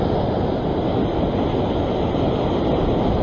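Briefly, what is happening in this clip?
Sea surf washing against a rocky shore, with wind buffeting the microphone. It is a steady rush that swells and eases.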